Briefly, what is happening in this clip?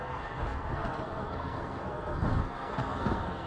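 Wind buffeting the microphone on open lake ice: a steady, fluttering low rumble with a faint steady hum above it.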